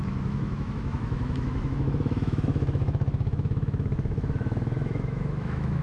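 Huck Cycles Stinger 3000 electric moped under way and picking up speed. Its motor hums steadily, rising slightly in pitch, over wind noise on the microphone that grows louder in the middle.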